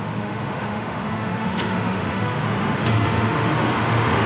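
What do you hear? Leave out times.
Road traffic passing close by.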